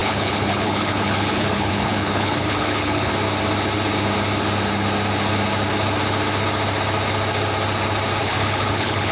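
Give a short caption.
Steady drone of household electrical appliances layered together: a low electrical hum with a high thin whine held over it. No change or break.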